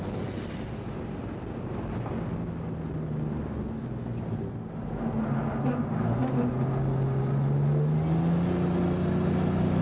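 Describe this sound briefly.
GMC Syclone's turbocharged 4.3-litre V6 heard from inside the cab at racing pace. The engine note climbs repeatedly under acceleration and drops sharply at each shift or lift.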